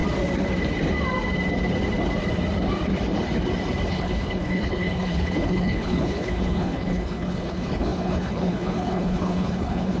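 London Overground electric multiple unit standing at the platform, its onboard equipment giving a steady hum, with a thin high whine that fades out about halfway through.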